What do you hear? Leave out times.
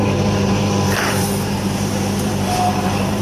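P80D20 microwave oven running with a steady mains hum, powered on again now that the blown fuse has been replaced with an 8 A one.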